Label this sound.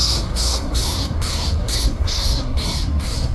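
magpie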